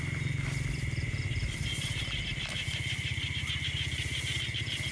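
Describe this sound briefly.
Night insects calling.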